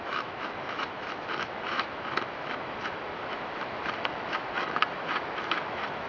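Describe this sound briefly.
Beaver gnawing into the trunk of a large aspen.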